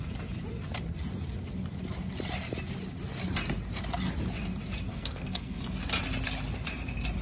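Dry hay rustling, with scattered light clicks, as a pregnant doe rabbit moves and gathers hay for her nest in a straw-bedded wire hutch. Underneath is a steady low hum.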